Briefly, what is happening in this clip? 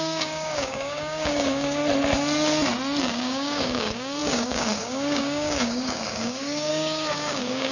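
Parkside PRT 550 A3 550-watt electric grass trimmer running as it cuts grass and weeds. Its motor whine dips in pitch again and again and recovers, with many sharp ticks of the twin nylon line striking stems.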